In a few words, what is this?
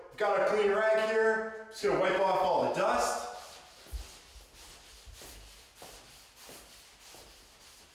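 drywall sander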